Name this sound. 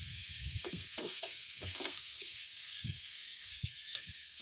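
rooster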